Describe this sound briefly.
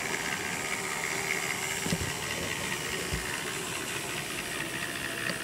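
Large-scale model trains running along the layout track.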